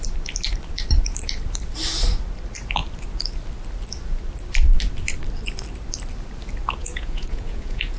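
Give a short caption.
A tabby cat eating wet cat food from a glass plate: irregular wet smacking, licking and chewing clicks, with a few louder knocks scattered through.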